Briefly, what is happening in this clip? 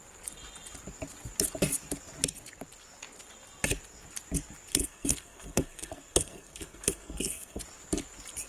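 Steel forks clinking and scraping on steel plates in quick, irregular clicks, mixed with noodles being slurped and chewed, during a chowmein eating race. A faint steady high whine runs underneath.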